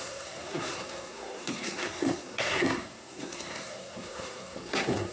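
A steel spoon stirring and scraping a chicken mince filling around a hot pan, in several separate strokes, with a light sizzle underneath. The liquid has cooked off and the filling is being dry-fried.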